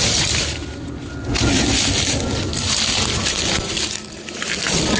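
Dry grass, leaves and plant stalks rustling and crackling as a gloved hand pushes and grips through the undergrowth, in irregular bursts. A single sharp click comes about three and a half seconds in.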